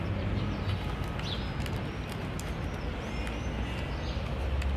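Cardboard parts of a Google Cardboard viewer being folded and a tab pushed into its slot: a few light clicks and rustles over a steady low rumble. Faint bird chirps come in about three seconds in.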